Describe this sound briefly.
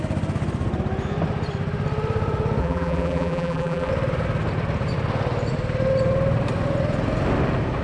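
Rental go-kart's motor running under throttle, heard from the driver's seat, its pitch rising and falling as the kart speeds up on the straights and slows for the corners.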